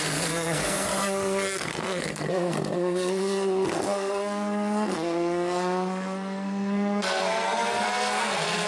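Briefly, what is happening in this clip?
Rally cars driven hard on a tarmac special stage. Engine pitch climbs and drops again and again through gear changes and throttle lifts as each car comes through the bends. The sound changes abruptly several times, as one car gives way to the next.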